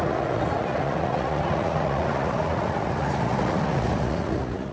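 Roller coaster running on its track: a steady, loud rumble that fades near the end.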